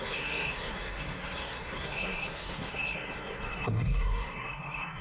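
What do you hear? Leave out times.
Electric motors of a radio-controlled tractor-trailer tipper truck whining as it drives and its tipping bed lowers and lifts, the pitch wavering and gliding.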